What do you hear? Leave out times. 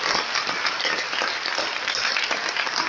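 Audience applauding: many hands clapping at a fairly even level.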